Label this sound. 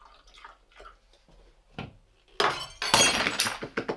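breaking glass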